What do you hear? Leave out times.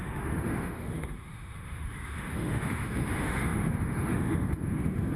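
Wind rushing over a GoPro camera's microphone during a fast ski descent, with the skis hissing over the snow.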